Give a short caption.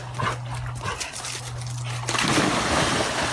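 Water splashing as two large dogs, a Great Pyrenees mix and a golden retriever, paddle and bound through a river.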